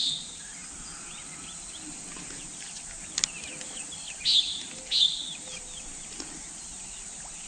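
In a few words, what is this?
bird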